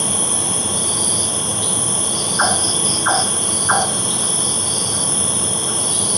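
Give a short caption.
Night insect chorus: crickets and other insects trilling steadily in several high tones, with a pulsing trill on top.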